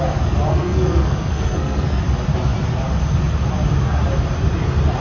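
Steady low roar of a glassblowing hot shop's burners and blowers, running without change, with faint voices under it.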